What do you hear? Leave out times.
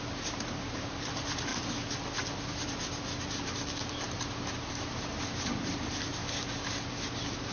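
Wooden toothpick spreading adhesive over the back of a leather camera covering: faint, light scratching and rubbing with many small ticks, over a low steady hum.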